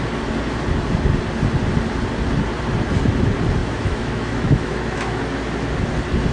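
Steady low rumble and hiss of background noise, with a faint short bump about four and a half seconds in.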